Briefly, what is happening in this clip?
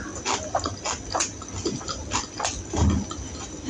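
Close-miked chewing of food with many sharp mouth clicks, after biting a raw green chilli.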